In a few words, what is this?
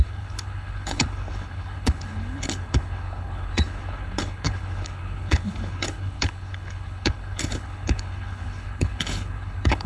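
tool blows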